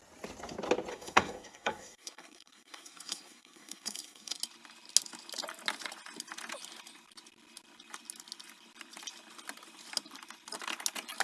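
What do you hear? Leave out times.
Irregular clicks, rattles and scrapes of hard plastic dash parts being handled, as the heater-control unit is fed back into the dash and its position checked.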